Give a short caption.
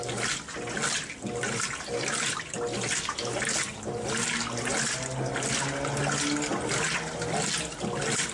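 Consul 16 kg top-load washing machine agitating its load in rinse water.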